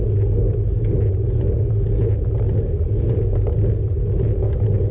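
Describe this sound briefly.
Steady low rumble of a road bicycle rolling on a paved road, with tyre and road vibration carried into a handlebar-mounted camera.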